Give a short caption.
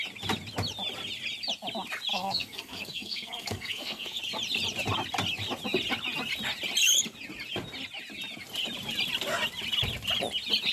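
A flock of young chickens feeding alongside ducks, giving many overlapping high peeps and clucks without a break.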